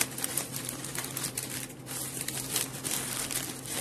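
Sheets of bouquet wrapping paper being folded and pressed by hand, crinkling and rustling irregularly.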